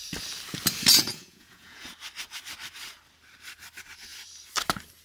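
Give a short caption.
Loose steel bolts and nuts clinking and scraping as they are handled in a pile. There are several sharp clinks.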